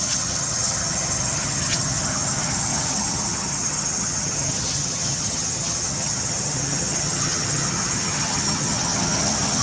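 Steady outdoor background noise: a low rumble with a continuous high-pitched hiss over it, unchanging throughout and with no monkey calls.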